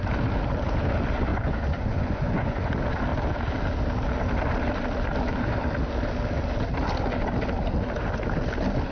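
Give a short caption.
Wind rushing over the microphone of a camera carried on a moving mountain bike, with the hiss of tyres on the trail.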